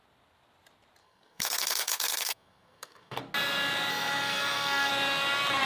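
A pneumatic brad nailer fires a quick run of sharp, loud clicks about one and a half seconds in, driving brads into stacked plywood rings. From about three and a half seconds in, a benchtop router table runs with a steady whine.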